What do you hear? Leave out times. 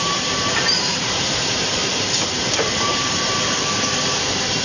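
Automatic double-end cutting and boring machine running with a steady mechanical hiss while its vertical drill head bores into a wooden bed rail.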